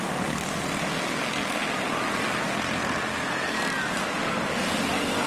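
A pack of quarter midget race cars' small engines buzzing together as they lap the track, with whines rising and falling as cars pass.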